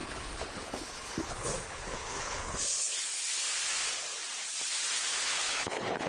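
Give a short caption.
Two fireworks rockets' fuses hissing and crackling with sparks.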